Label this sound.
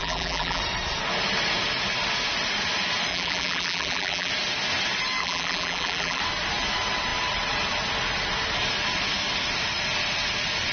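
sawmill saw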